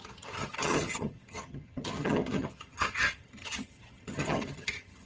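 Clear plastic packaging crinkling and rustling in a series of short, irregular bursts as a paper-wrapped flower bouquet is lifted out of its case and handled.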